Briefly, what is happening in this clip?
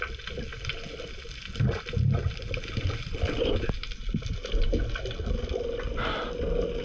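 Water bubbling and swishing around the camera of a spearfisherman in apnea, with dull knocks and thumps scattered throughout.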